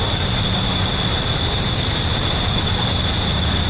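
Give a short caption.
Insects, likely crickets, making one steady high-pitched buzz over a low background rumble.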